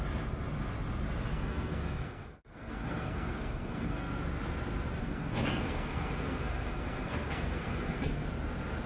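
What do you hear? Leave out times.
Steady low rumble of lobby and machinery noise.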